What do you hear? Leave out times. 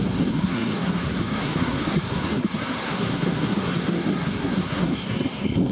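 Aircraft engines running steadily: a continuous, even rumble with no distinct pitch.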